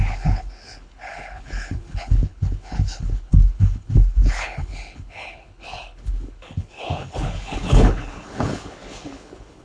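Soft, irregular thumps and rustling as a toddler moves about on a mattress and its bedding, with close breathing.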